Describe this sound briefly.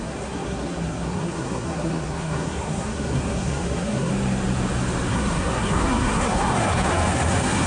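Class 205 'Thumper' unit's English Electric four-cylinder diesel engine running, growing steadily louder.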